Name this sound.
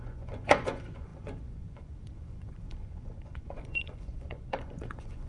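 torque wrench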